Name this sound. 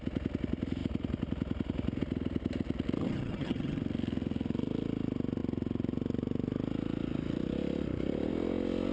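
dirt bike engine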